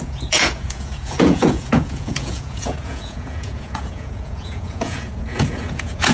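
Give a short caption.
Wooden knocks and clunks of a plywood plate and a jigsaw being handled and set down on a wooden workbench: a few separate thumps.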